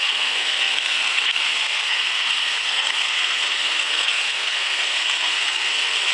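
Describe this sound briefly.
Homemade engine-driven bandsaw sawmill cutting through a log: the blade runs steadily in the wood over the steady running of the mill's small engine under load.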